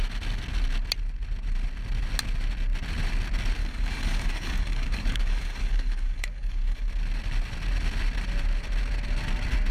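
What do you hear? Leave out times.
Subaru WRX driving on a wet road, a steady rumble of road and wind noise picked up by a camera mounted outside the car. A few sharp ticks of raindrops hit the camera.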